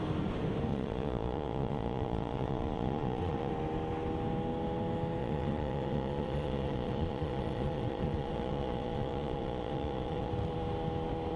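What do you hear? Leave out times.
Sport bike's engine cruising at steady revs.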